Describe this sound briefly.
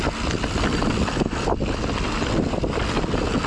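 Mountain bike riding fast down a dirt trail, heard on a helmet- or bike-mounted action camera.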